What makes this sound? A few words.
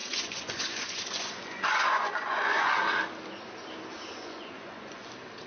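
cellophane wrap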